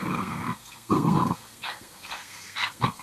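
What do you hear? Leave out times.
Dogs growling in play during a tug-of-war over a rope toy, a Belgian Malinois puppy and a German Shepherd, in about seven short bouts with light clicks between.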